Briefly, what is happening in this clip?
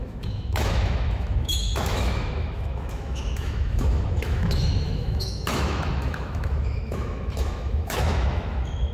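Badminton rally.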